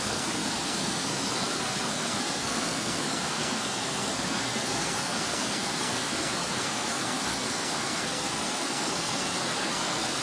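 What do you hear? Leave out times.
Steady rushing noise of running food-processing machinery, a bubble washing machine churning water and conveyors running, with a faint steady hum underneath.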